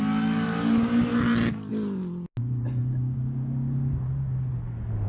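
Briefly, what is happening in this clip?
Historic rally car engines under hard throttle.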